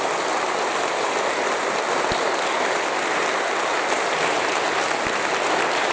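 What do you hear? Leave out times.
Audience applauding.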